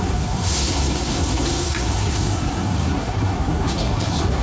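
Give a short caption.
Steady low rumble of road traffic.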